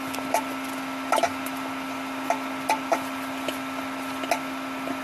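Scattered light clicks and knocks, about eight in all, as a child moves around on a bed arranging pillows, over a steady low hum.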